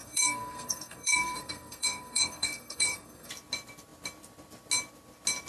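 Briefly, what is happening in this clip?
Siamese cat eating tuna from a ceramic bowl, clinking against the bowl again and again at an irregular pace.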